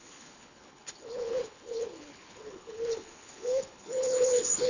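A pigeon cooing, a run of low coos starting about a second in, with a small bird giving four quick high chirps near the end.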